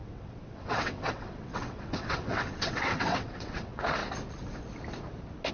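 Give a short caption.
Close handling noise: a run of short rustles and scrapes of clothing and shelter fabric.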